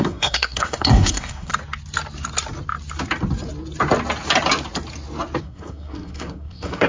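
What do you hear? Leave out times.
Irregular clicks, knocks and light metal clinks of hand tools and plastic wiring connectors being handled while the engine's wiring harness is unplugged.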